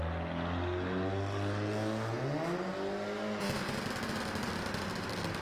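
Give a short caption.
Modified car engine pulling under acceleration while driving.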